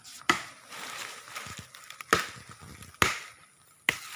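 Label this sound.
blade chopping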